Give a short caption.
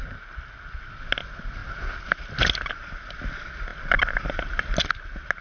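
Whitewater rapid rushing around a kayak, with the paddle blades splashing in repeatedly and water slapping the deck, and wind rumbling on the microphone.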